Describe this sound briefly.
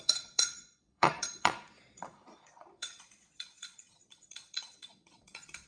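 Metal spoon stirring water and gelatin in a Pyrex glass measuring cup, clinking against the glass many times in quick, uneven taps.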